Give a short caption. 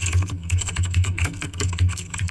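Fast typing on a computer keyboard.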